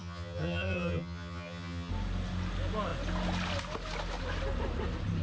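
Feet wading through a shallow, rocky stream, with water splashing and sloshing around the legs over a steady low rumble.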